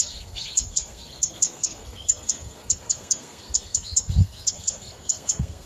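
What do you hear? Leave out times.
Golden-headed cisticola calling.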